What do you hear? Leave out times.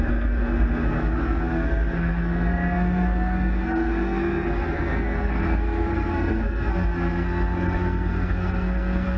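Austin-Healey Sprite / MG Midget race car's four-cylinder engine at racing speed, heard from inside the open cockpit: the engine note keeps climbing and falling as the driver works through the gears, with steady wind and road rumble underneath.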